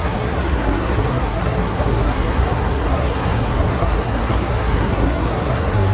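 Shallow mountain stream rushing steadily over a concrete weir apron and small cascades. A short low hum rises and falls near the end.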